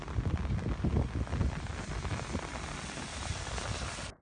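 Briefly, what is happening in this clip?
Rushing floodwater churning through a concrete drainage channel.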